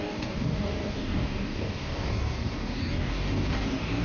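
DC EMU suburban train running on the rails: a steady rumble of wheels on track with a few clicks, heard from beside the tracks as it runs close alongside another EMU train.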